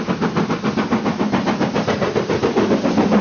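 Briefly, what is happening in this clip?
BR Standard Class 4MT 2-6-4 tank steam locomotive working a train, its exhaust beating fast and even. It passes at close range.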